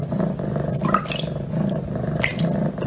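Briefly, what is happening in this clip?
A cat pawing at water in a bathroom sink basin.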